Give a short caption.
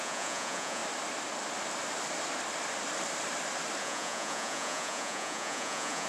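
A wide river running fast over shallow rapids: a steady, even rush of water.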